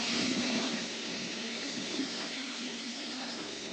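Bathroom sink tap running steadily, water pouring into the basin.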